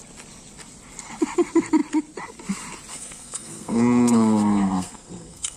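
A man chewing a mouthful of beef and sticky rice and humming in enjoyment with his mouth closed. A few short hums come about a second in, then a long, low 'mmm' of about a second that falls slightly in pitch. Small clicks of chewing and the fork come between.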